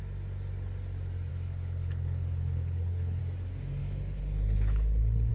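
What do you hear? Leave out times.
BMW 435i's turbocharged 3.0-litre inline-six being started.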